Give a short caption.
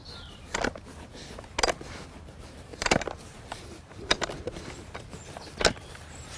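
Damp leam being pushed by hand through a riddle (bait sieve) into a bowl of groundbait.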